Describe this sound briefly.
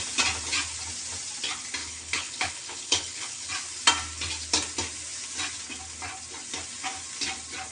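Chopped garlic and onion sautéing in hot oil in a metal wok, sizzling, with a metal spoon scraping and clicking against the pan as they are stirred.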